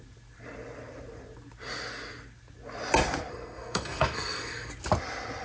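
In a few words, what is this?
knocks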